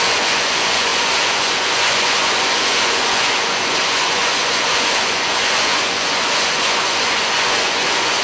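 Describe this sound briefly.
Carrier jet fighter engines running on the flight deck: a loud, steady rushing noise.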